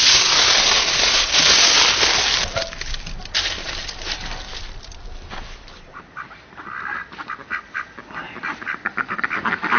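A loud rustling, crinkling noise for about six seconds. Then, after a cut, domestic ducks quacking in quick repeated calls to the end.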